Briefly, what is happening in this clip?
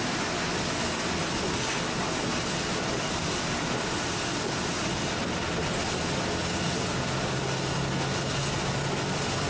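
Inside an Orion V diesel transit bus at speed on a wet road: steady engine and road noise with tyres hissing on the wet pavement and the windshield wipers running.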